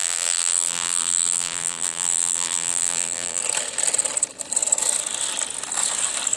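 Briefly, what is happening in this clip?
Model steam locomotive running on the track, its motor and gearing whirring with a ratchety mechanical clatter from the wheels and running gear.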